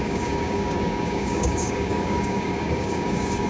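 Steady background hum and hiss with a constant pitched tone, over soft, sticky handling sounds of a hand turning olive-oil-coated bread dough in a metal mixing bowl, with a small bump about one and a half seconds in.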